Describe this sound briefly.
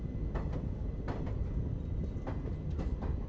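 Passenger train rolling slowly out of a station, heard from the open coach door: a steady low rumble of steel wheels on rail, with scattered clicks as the wheels pass over rail joints and points.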